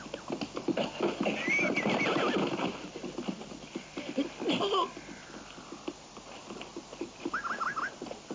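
Horse hooves clattering fast over forest ground for about three seconds, then fading. A horse neighs loudly about four and a half seconds in.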